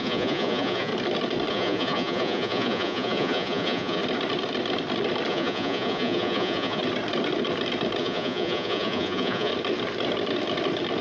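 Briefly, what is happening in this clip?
Water at a rolling boil in a stainless steel pot, with the eggs in it rattling and knocking against the pot in a rapid, steady clatter.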